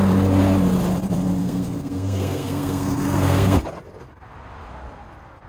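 Petrol lawn mower engine running steadily, then stopping abruptly a little under three and a half seconds in.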